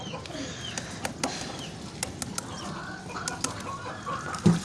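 Chickens clucking, with scattered sharp clicks and a single dull thump near the end.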